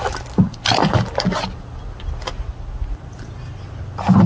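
Clear plastic bags of action-camera mounts crinkling and rustling as hands sort through them, with small plastic parts clicking. The loudest crinkles come about a second in, and handling grows louder again just before the end.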